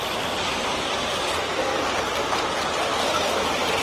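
Large-scale model train rolling along its track, a steady running noise over a background hiss, with one small click about two and a half seconds in.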